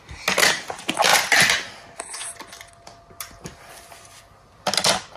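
Plastic clicks and clatter from a toy fire truck jump playset and a small die-cast toy car knocking against it: a few sharp knocks in the first second and a half, then another small clatter about five seconds in.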